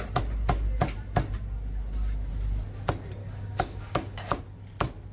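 A steel cleaver chopping crispy-skinned roast pork belly on a wooden chopping block: about eleven sharp chops at an uneven pace, with a pause of a second or so in the middle.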